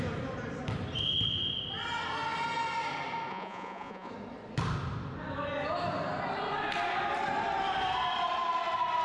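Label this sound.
volleyball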